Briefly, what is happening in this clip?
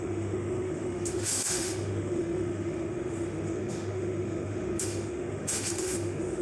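Aluminium foil crinkling and metal tongs scraping in short bursts as marinated chicken pieces are laid onto a foil-lined grill tray.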